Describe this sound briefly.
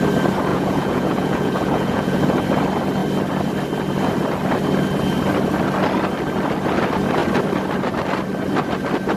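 Motorboat engine running steadily at speed, with the wake's water churning and rushing.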